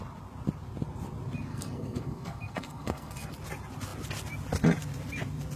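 Horses close to the microphone: scattered soft knocks and ticks over a low steady rumble, with one short loud snort about four and a half seconds in.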